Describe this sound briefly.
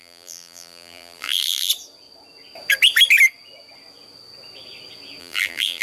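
Red-whiskered bulbul singing.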